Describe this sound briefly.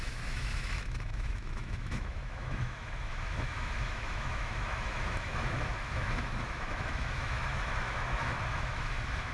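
Freefall wind buffeting a skydiver's camera microphone.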